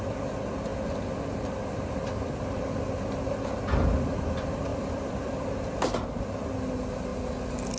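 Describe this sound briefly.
Mack MR garbage truck's diesel engine running steadily behind a rear-loading packer as a steel dumpster is tipped into the hopper.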